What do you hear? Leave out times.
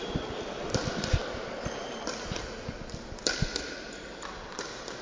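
Pickleball doubles rally: sharp, irregularly spaced pops of paddles striking the plastic ball, with short high squeaks of shoes on the court floor and a low murmur of spectators.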